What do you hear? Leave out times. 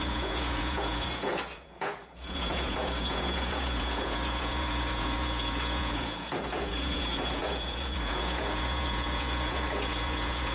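A vibratory parts feeder for a centerless grinder is running, with a steady low hum under a constant rattle of steel pins jostling in the hopper and along the vibrating tray.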